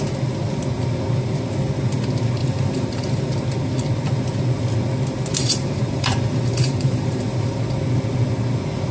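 A steady low hum runs throughout, with a few short sharp clicks and taps as crab sticks and a kitchen knife are handled on a wooden cutting board: one near the start and a small cluster about five and a half to six and a half seconds in.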